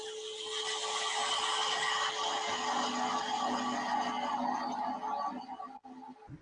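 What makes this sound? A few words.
wood lathe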